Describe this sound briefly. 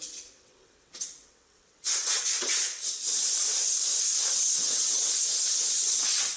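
Compressed-air blow gun on a shop air hose blowing a loud, steady hiss of air.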